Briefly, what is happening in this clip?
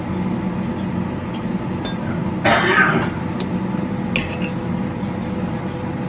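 Air fryer running with a steady hum.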